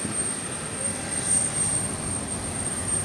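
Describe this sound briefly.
Jet engine noise from a twin-engine regional jet, a steady low rumble heard from a distance.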